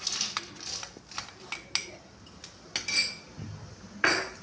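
A metal spoon clinking and scraping against a small bowl and the rim of a metal kadai as mustard seeds, cumin, urad dal and chana dal are tipped into hot oil for tempering. The clinks come irregularly, with the sharpest ones just past halfway and near the end.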